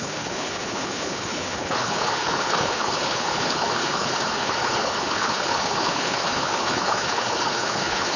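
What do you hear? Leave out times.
Steady rushing noise of falling or running water. Its tone shifts abruptly in blocks.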